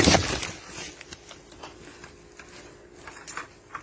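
A loud rustling rush in the first half second, then faint scattered clicks and crunches as a goat feeds with its head in a plastic bucket.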